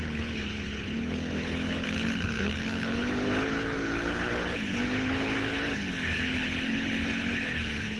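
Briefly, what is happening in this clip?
Sport quad (ATV) engine heard from onboard at race pace, revving up and easing off again and again as the rider accelerates and backs off through the turns.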